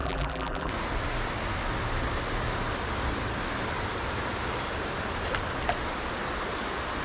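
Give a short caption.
River water running steadily, a continuous even rush.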